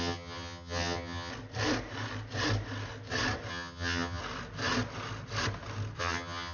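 Crosscut hand saw cutting across a 1x wooden board in smooth back-and-forth strokes, an even rhythm of rasping strokes about two a second.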